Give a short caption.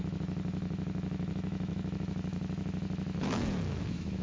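KTM 790 Adventure's parallel-twin engine with an aftermarket Akrapovič exhaust.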